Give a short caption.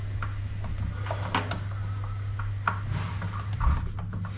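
Small clicks and rubbing as a heavy red shower cable is handled and its terminal screw worked with an insulated screwdriver.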